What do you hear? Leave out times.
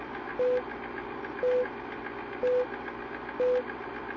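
Film-leader countdown beeps.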